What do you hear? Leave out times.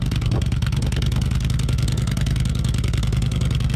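Harley-Davidson Street Glide's Twin Cam 96 V-twin idling steadily.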